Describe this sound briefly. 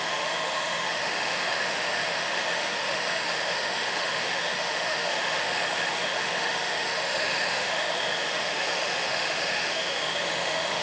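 Craft heat tool (embossing heat gun) blowing steadily, heat-drying a coat of crackle medium to touch dry.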